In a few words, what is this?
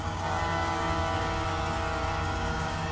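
quadcopter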